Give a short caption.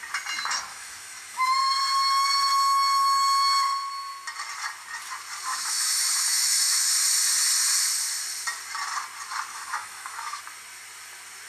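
Steam sound from a model Hawthorn Leslie 0-4-0 saddle tank's sound decoder.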